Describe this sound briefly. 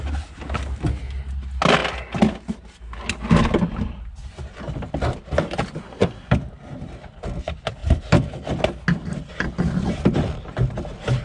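Hard plastic centre console of a 1979 Camaro being worked loose and lifted off, with irregular knocks, rattles and scrapes of plastic against the shifter and floor.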